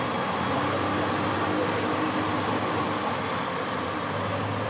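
Steady background hiss with a low machine-like hum; a deeper hum comes in about four seconds in.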